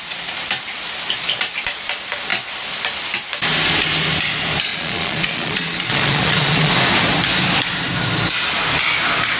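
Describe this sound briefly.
Steel wood-carving chisel driven into wood by mallet blows.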